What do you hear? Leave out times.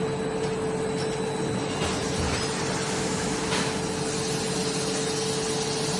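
Plastic sheet extrusion line running: a steady machine noise with a constant hum.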